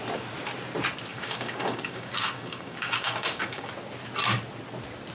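Scattered short clicks and knocks, things handled on a table, with the loudest knocks about three and four seconds in.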